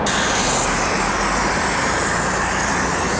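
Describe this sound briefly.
Aerosol can of silicone lubricant spraying onto a car's rubber window guide channel.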